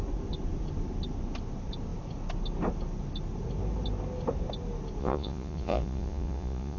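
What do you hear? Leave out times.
Heard from inside a car.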